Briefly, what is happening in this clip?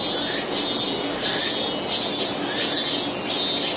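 Insects in the garden trees.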